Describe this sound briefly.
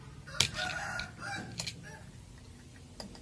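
Sharp metal clinks and knocks of a T-wrench and loose nuts against a chainsaw as its clutch cover is unbolted and lifted off the guide bar.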